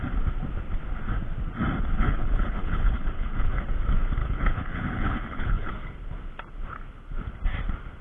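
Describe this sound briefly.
A road vehicle passing.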